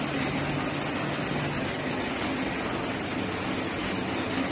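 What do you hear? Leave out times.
A four-color printing machine for nonwoven and plastic film running steadily, its rollers feeding printed film: an even mechanical drone with a low hum and a faint high whine.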